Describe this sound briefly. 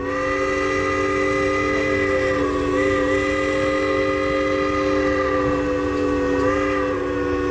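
A steam traction engine's train-type chime whistle blows one long blast of several notes sounding together as a chord.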